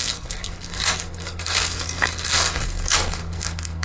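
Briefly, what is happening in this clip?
Foil wrapper of a 2023 Panini Phoenix football card pack being torn open and crinkled by hand.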